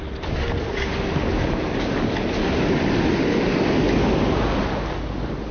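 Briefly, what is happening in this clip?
Ocean surf washing over a sandy beach's shallows, with wind rumbling on the microphone.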